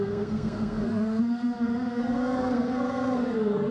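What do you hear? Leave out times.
Racing quadcopter's four T-Motor 1806 2300 kV brushless motors spinning 5x4.5 props on 4S, a continuous buzzing whine that rises and falls in pitch with the throttle.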